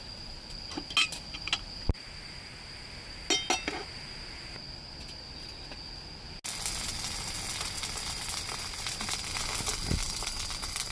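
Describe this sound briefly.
Metal camp cookware clinking as a brass alcohol burner and a metal pan stand are handled, several sharp clinks, over a steady high insect chirring.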